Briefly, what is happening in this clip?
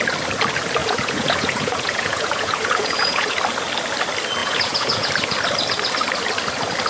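Water flowing over a waterfall, a steady even rush.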